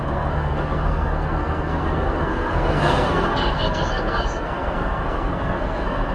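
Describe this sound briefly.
Engine and road noise heard from inside a car as it pulls away from almost a standstill and speeds up to about 70 km/h. It grows gradually louder as the speed rises.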